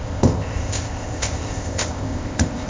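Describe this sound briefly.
A scatter of sharp knocks and clicks.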